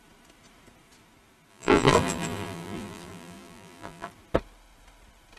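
A short clatter of hard objects knocking on a workbench about two seconds in, then three light clicks a little later. This is hand-tool and plastic-case handling as a screwdriver is picked up and set to a screw on a multimeter's back case.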